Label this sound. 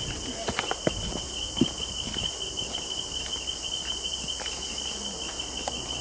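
footsteps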